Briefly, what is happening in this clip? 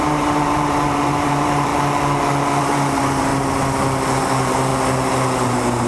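Engine and propeller of a small aircraft running steadily under power.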